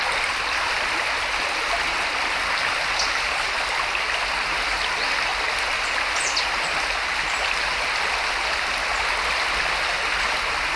Ammerhof, Tübingen, South-Germany - Ammer near Tübingen
small river (Ammer), some birds, falling nut.
14 September 2019, 16:06